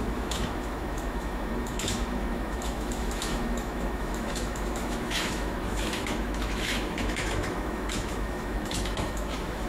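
Irregular clicks of a computer keyboard and mouse, a dozen or so scattered through, bunched together in the middle and near the end, over a steady low hum.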